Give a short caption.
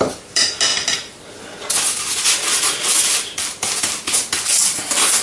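Paintbrush scrubbing a coat of PVA glue onto a block of expanded polystyrene foam: quick, scratchy brush strokes.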